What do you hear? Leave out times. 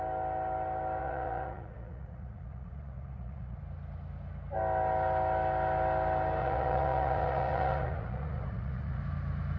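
Nathan Airchime K5HLB five-chime horn on a freight locomotive sounding the grade-crossing signal, long, long, short, long, over the steady low running of the diesel engine. As the last long blast ends, the train passes close and the sound becomes a loud rush of locomotive and wheel noise.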